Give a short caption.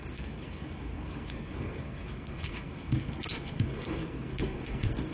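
Hands handling and pressing a thin die-cut paper flourish onto a scrapbook page on a cutting mat.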